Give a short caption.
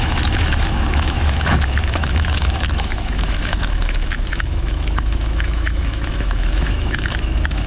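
Racing kart running in the rain.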